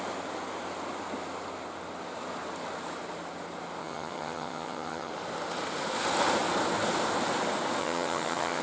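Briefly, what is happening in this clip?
Surf breaking and washing steadily.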